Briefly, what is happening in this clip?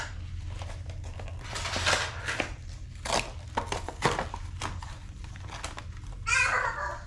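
Cardboard and plastic blister packaging being torn open and crinkled by hand, in irregular rips and rustles, over a steady low hum.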